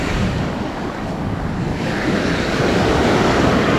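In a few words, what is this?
ocean waves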